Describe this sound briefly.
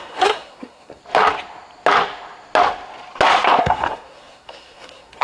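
Chopping wood.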